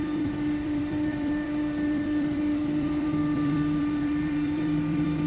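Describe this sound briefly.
Hydraulic power unit of a stationary scissor cargo lift running as the platform rises: a steady electric pump hum with a constant tone.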